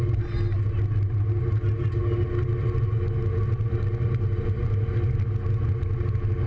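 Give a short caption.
A car's engine and tyre noise heard from inside the cabin at a steady speed: a constant low drone with no revving up or down.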